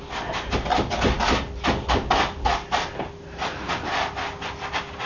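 Damp perlite being pressed and flattened by hand in a plastic tub: irregular gritty crunching and scraping strokes, several a second.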